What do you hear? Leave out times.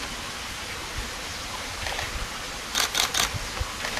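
A female verditer flycatcher bathing in shallow water: short, crisp bursts of splashing and wing-fluttering.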